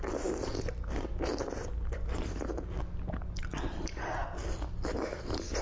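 Close-miked biting and chewing of a slice of star fruit: crisp crunches in repeated short bursts, over a low steady hum.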